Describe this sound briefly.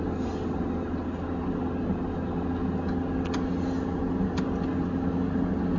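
Steady engine and road noise inside a moving vehicle's cabin, with tyres on wet pavement.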